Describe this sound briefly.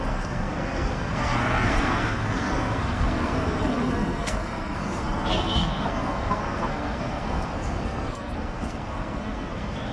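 City street traffic: cars passing in a steady wash of road noise.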